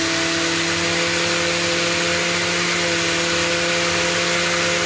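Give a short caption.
Ninja personal blender's motor running steadily, blending broccoli and water in its push-down cup.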